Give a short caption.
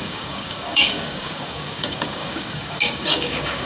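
Metal ladle stirring cooked rice in a metal pressure cooker pot, with a soft scraping rustle and sharp clinks of the ladle striking the pot's side.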